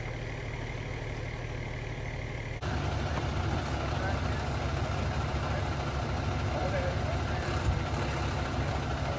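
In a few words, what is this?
fire truck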